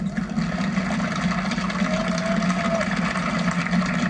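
Audience applauding steadily, played through a television speaker.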